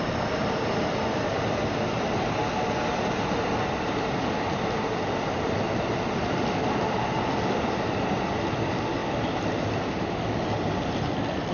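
JR East E531 series commuter electric train running past on the rails, a steady wheel-on-rail noise with no sudden events.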